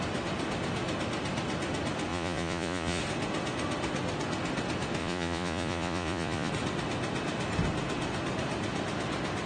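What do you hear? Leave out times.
A4 paper sheeting and ream-wrapping machine running: a steady, fast mechanical clatter over a continuous hum, with a few sharper clicks.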